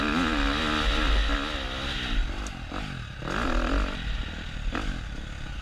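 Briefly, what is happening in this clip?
KTM motocross bike's engine revving hard, its pitch climbing and dropping again and again with throttle and gear changes, under heavy wind buffeting on the helmet-mounted camera.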